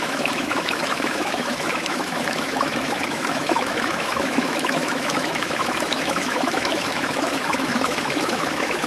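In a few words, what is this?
aquarium water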